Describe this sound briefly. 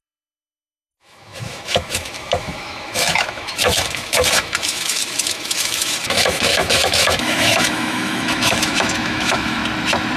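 After a short silence, a kitchen knife chops carrot on a cutting board.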